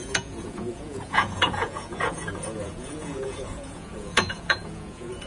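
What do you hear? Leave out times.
Loose steel swing hammers on the stopped rotor of a sand-crushing hammer mill, clinking and clanking against each other and the shafts as they are moved by hand.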